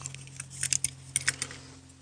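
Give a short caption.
Small metal carburetor parts being handled: scattered light clicks and ticks as the needle valve and its brass seat are fitted into the aluminium float bowl of a Linkert M74-B carburetor. A steady low hum runs underneath.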